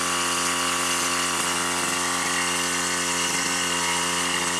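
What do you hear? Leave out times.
Tohatsu V38CS portable fire pump's engine running steadily at a constant speed.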